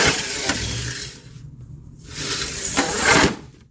Sound effects > Objects / House appliances
FOLYProp-Samsung Galaxy Smartphone, CU Dollhouse, Plastic, Open, Close Nicholas Judy TDC
A plastic dollhouse opening and closing.